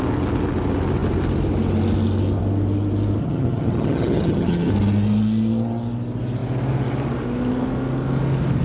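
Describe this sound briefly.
Vintage race car engines accelerating past and away one after another, each pitch rising in repeated steps as the cars shift up through the gears.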